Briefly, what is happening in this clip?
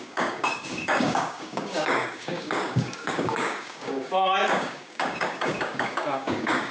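Table tennis rally: the ball clicking back and forth between the rubber bats and the Cornilleau 740 table in quick runs, with a couple of brief lulls between points.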